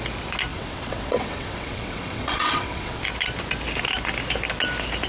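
Light metal clinks and taps as the lid of a stainless steel cup is lifted off and set down on a wire grill rack: scattered single clicks, the loudest about 2.5 s in, then a quicker run of small knocks.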